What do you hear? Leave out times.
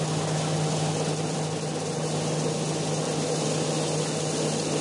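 Yanmar RHS40DL rice milling machine running steadily: a constant low hum over a dense hiss, with no change in speed.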